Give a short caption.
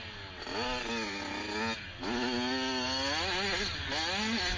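Radio-controlled off-road car's motor revving up and down as it drives. Its pitch sags.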